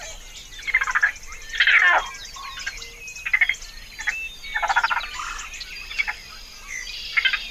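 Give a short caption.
A series of short, repeated animal calls in several runs.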